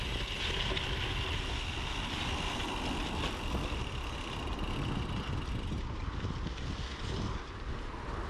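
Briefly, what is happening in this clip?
Wind buffeting a GoPro Hero10's microphone while cycling, a steady low rumble mixed with tyre and road noise.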